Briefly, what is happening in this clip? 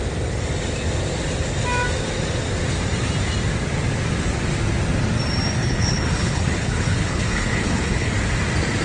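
Steady rumble of street traffic, with motor vehicles passing.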